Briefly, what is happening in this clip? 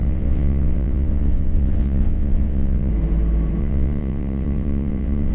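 Dennis Dart single-deck bus under way, its diesel engine running with a heavy low rumble and its pitch climbing and stepping through gear changes before settling. A high whine rises and falls with it at times.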